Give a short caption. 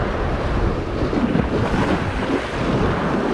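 Sea waves washing in, with wind buffeting the microphone in uneven gusts.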